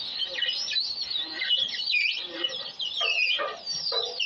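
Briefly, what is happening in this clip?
A flock of small birds chirping and chattering, many calls overlapping in a busy, continuous chorus.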